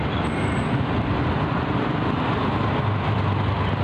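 Loud steady rush of wind and road noise from riding along a roadside lane, with a low steady hum beneath it.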